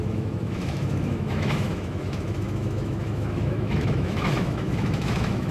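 Solaris Urbino 8.9LE city bus driving, heard from inside: steady engine hum and road noise, with a few short louder noises about one and a half, four and five seconds in.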